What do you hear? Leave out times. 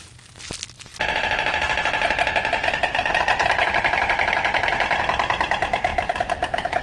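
Giraffes pulling and chewing leaves from hanging branches: scattered crackles and snaps.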